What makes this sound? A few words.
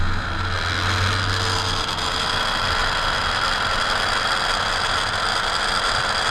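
fan motor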